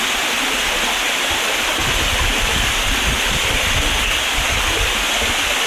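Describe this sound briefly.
Steady rush of a shallow stream spilling over small rock cascades.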